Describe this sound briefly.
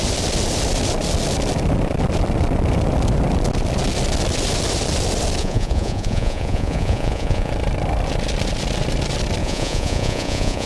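Go-kart engine running at speed through laps, heard from a camera mounted on the kart, with wind noise on the microphone; the high hiss thins out briefly several times.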